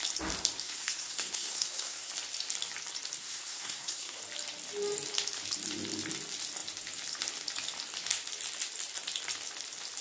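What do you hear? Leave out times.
A large semolina-coated fish fillet frying in hot oil in a kadai: a steady crackling sizzle with many small pops of spattering oil, the fish being browned until crisp.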